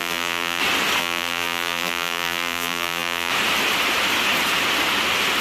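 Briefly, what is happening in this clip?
Steady rain falling: an even, unbroken hiss with faint scattered drop ticks.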